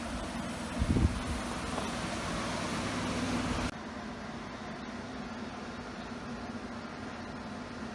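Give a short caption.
A 'Baby Godzilla' diesel foundry burner running with a steady rushing noise and a low hum.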